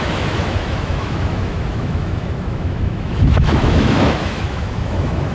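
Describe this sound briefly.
Small sea waves breaking and washing up the sand in foam.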